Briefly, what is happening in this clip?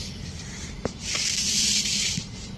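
Rustling hiss in two stretches.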